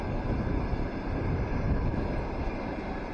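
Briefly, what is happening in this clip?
Passenger coaches of a Russian Railways train rolling past on the track.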